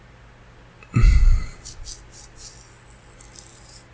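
A man sighing into a close microphone about a second in, the breath hitting the mic, followed by a few faint clicks and rustles.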